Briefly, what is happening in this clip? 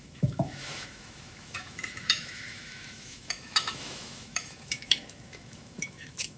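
Cutlery clinking and scraping on plates at a dinner table, in scattered quiet clicks.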